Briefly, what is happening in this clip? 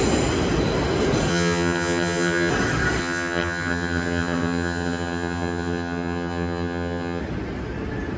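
An R62A subway train pulling out of the station, its wheels rumbling on the rails with high-pitched wheel squeal. The sound fades gradually as the last cars leave.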